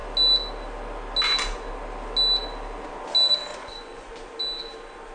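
Induction hob giving five short, high beeps about a second apart after the pot is lifted off its cooking zone: the hob signalling that no pan is on the zone. A faint steady hum runs underneath, with a sharp knock about 1.3 s in and a low thump near the end.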